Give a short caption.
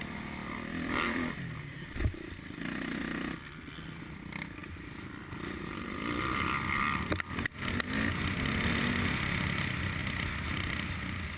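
Motocross bike engine heard from the rider's helmet camera, revving up and down through corners and straights as it is ridden round a rutted track. A few sharp knocks cut in as the bike hits bumps.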